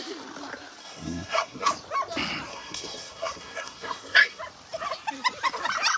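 Hungry dogs crowding around dry food, making many short, irregular calls.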